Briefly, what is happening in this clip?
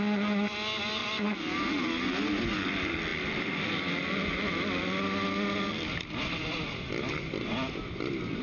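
Motocross bikes on the starting line: the nearest engine is revved in quick repeated blips.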